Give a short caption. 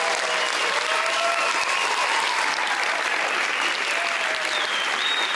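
A congregation applauding, dense steady clapping that tapers slightly, with scattered shouts and whoops from the crowd.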